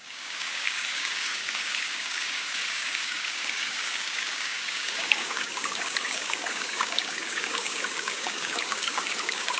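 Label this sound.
stream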